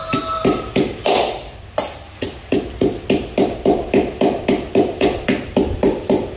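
Wooden pestle pounding garlic in a metal bowl: a steady run of strikes, about three or four a second, each with a short metallic ring. It cuts off suddenly near the end.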